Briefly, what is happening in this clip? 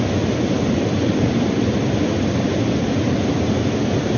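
Steady rushing of water pouring over a small waterfall into a river pool, an even, unbroken roar that doesn't change.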